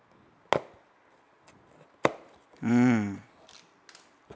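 Two sharp snaps, about a second and a half apart, as the taped end of a cardboard box is slit with a box cutter and its flaps pulled open. A brief hummed vocal sound follows about three seconds in.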